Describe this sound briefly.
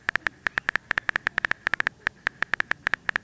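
Smartphone keyboard tap sounds.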